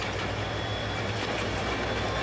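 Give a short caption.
A diesel-hauled passenger train passing close at speed.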